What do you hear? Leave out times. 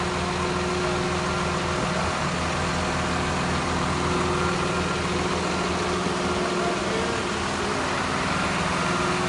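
FMC LMD2000 deicing truck's engine running at a steady speed, its note shifting slightly a few times.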